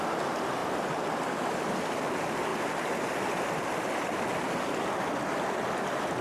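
Shallow mountain river rushing and splashing over rocks: a steady, even rush of water.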